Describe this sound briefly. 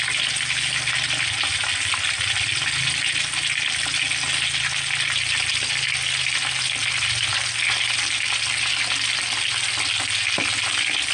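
Milkfish pieces frying in oil in a steel wok: a steady sizzle full of fine crackling, with a few sharper pops of spattering oil.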